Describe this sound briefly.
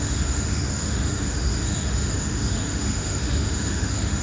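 Steady high insect chirring over a low rumble.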